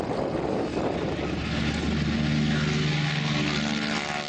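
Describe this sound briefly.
Ford Trimotor's three radial engines and propellers running hard as the airliner takes off, a steady heavy drone.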